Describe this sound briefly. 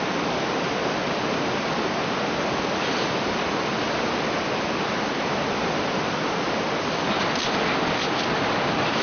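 Rushing mountain stream tumbling over rocks, a steady noise of white water.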